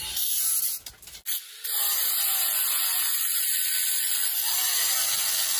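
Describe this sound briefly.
Angle grinder with a cutting disc cutting into a stone slab: a steady high-pitched grinding hiss over the motor's whine. It stops and starts several times, with short quieter stretches holding a few clicks in between.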